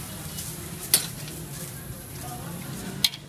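Steady sizzle of food frying in hot oil, with two sharp clicks about two seconds apart.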